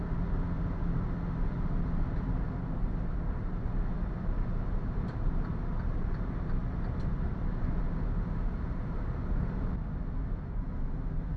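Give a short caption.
Semi truck's diesel engine and road noise heard from inside the cab at highway speed: a steady low drone with rumble.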